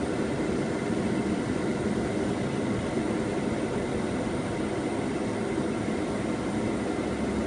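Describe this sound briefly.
Let L-410 Turbolet's twin turboprop engines and propellers running steadily, heard from inside the cockpit.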